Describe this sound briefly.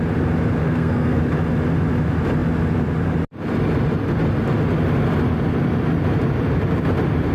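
Steady drone of a twin-jet airliner at cruise heard inside the cabin: jet engine and airflow noise with a low, even hum.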